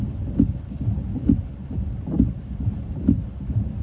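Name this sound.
windshield wiper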